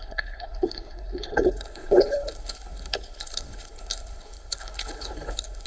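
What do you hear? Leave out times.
Underwater ambience picked up by an action camera in its housing: a steady crackle of many small clicks.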